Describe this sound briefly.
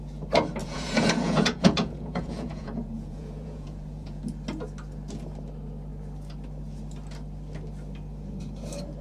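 Metal clicking and knocking from setting up a stopped wood lathe by hand.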